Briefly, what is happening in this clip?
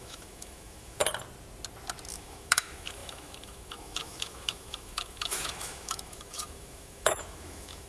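Socket ratchet and steel tools working intake manifold bolts loose: scattered sharp metallic clicks and clinks.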